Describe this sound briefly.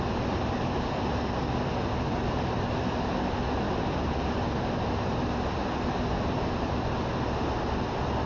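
Steady, even rumble and rush of a go-kart running on an indoor track, picked up by a camera mounted on the kart, with a faint low hum underneath.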